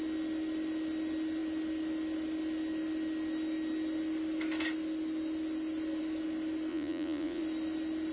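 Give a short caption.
Bee vacuum motor running with a loud, steady hum at one pitch.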